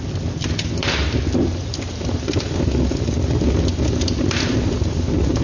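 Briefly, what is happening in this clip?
Log fire crackling: irregular sharp pops and snaps over a low, steady rumble of flames.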